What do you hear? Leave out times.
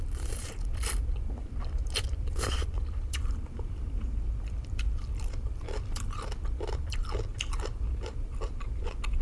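A person chewing and crunching mouthfuls of rice noodles, cooked shrimp and raw vegetables close to the microphone, with many short crisp bites and wet mouth sounds over a steady low hum.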